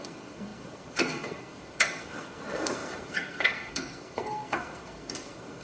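Used disc brake pads clicking and clinking as they are seated into the front brake caliper bracket and its metal pad clips: a string of irregular light metallic clicks, a few with a short ring.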